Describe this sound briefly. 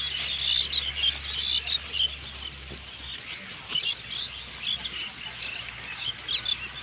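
A dense chorus of small birds chirping continuously.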